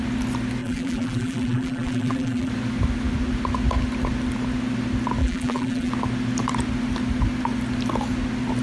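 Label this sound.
dog chewing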